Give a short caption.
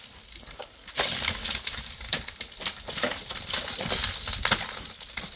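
Pickaxe and shovel breaking up and clearing a packed-earth roof, with dirt and clods pouring down into the room below.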